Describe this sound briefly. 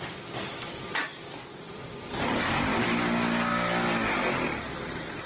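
QT5-15 automatic concrete block-making machine running: a steady machine hum with several sharp clanks.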